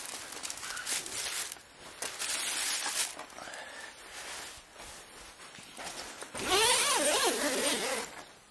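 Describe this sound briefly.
Tent zipper being pulled in three strokes.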